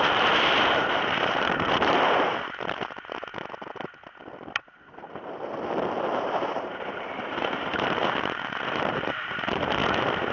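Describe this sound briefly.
Wind rushing and buffeting over an action camera's microphone in paragliding flight, swelling and easing in gusts.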